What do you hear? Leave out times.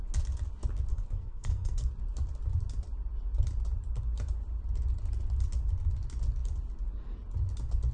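Typing on a computer keyboard: a quick, uneven run of keystrokes.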